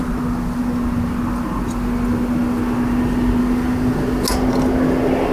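Gas station fuel pump running with a steady hum while fuel is dispensed. There is one short click about four seconds in.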